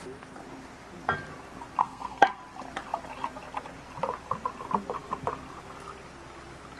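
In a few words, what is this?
pouring liquid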